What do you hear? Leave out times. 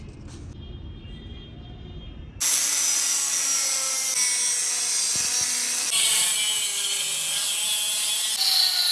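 Angle grinder with a cut-off disc cutting through the steel body of an old diamond saw blade, a loud hissing whine whose pitch wavers as the disc bites. The cutting stops and starts several times, with shorter stretches of lower, duller handling sound in between.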